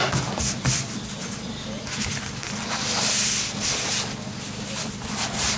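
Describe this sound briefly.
Cloth rustling and rubbing over a plastic-coated tablecloth as it is smoothed out and folded around a cured duck breast, with small knocks of hands and the plate on the table.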